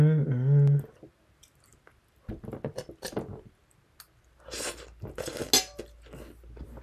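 A person chewing crunchy food close to the microphone, with clusters of crackly crunches about two seconds in and again around four and a half seconds in. A brief hummed voice sound comes first, in the opening second.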